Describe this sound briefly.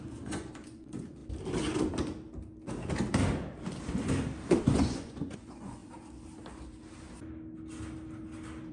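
A folding wire dog crate being slid out of its cardboard box and unfolded: cardboard scraping and metal wire panels rattling and clanking in several irregular bursts.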